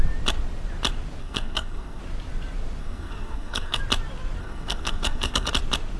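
Paintball markers firing: sharp pops, first four scattered shots, then a quick group of three, then a rapid string of about eight.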